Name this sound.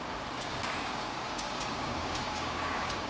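veneer slicer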